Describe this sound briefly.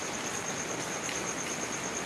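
Steady rain falling, with an insect trilling continuously at a high pitch over it and scattered drops ticking.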